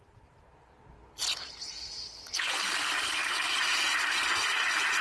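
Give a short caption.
Brass high-pressure float valve refilling an empty cast-iron toilet cistern.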